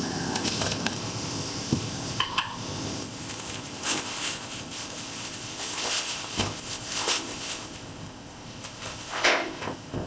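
Electric grinder running steadily with a hum and a high whine, cutting out about two and a half seconds in, after which there are irregular scraping and rustling strokes and a knock near the end.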